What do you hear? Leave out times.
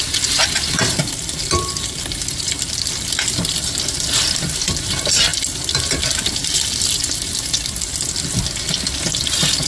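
Sweet potato stems sizzling as they are stir-fried in a wok, with frequent irregular clicks and scrapes of a metal slotted spatula and a silicone ladle against the pan.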